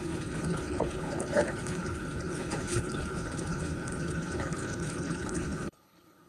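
Steady trickle of running water in a turtle tub, with one sharp tap about half a second in. It cuts off suddenly about five and a half seconds in.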